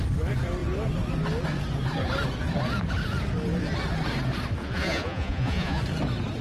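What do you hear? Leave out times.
Axial SCX6 1/6-scale electric rock crawler working its way up a boulder pile, its motor and geared drivetrain whining and rising and falling with the throttle, over a steady low rumble and background voices.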